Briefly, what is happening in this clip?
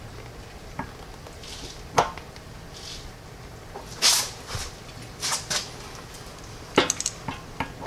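Metal parts clinking and knocking irregularly as an engine-to-hydraulic-pump shaft coupler is handled and worked into place.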